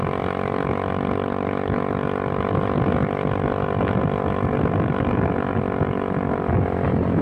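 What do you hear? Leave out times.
Motorcycle engine running while riding along a road.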